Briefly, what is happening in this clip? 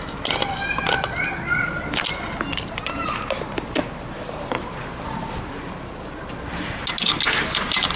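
Ratchet wrench clicking in quick runs as the water pump housing bolts on an outboard lower unit are tightened.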